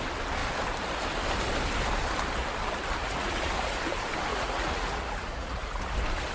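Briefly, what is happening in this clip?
Small waves washing against a lakeshore.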